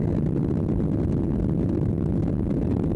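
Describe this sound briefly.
Steady low rumble of an airliner taxiing, its jet engines running, heard from inside the passenger cabin.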